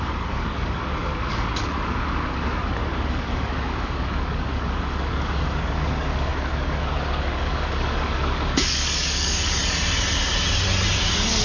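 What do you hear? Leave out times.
Street traffic with heavy vehicle engines running.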